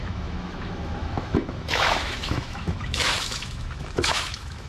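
Water sloshing and splashing in several short bursts about a second apart, over a steady low rumble.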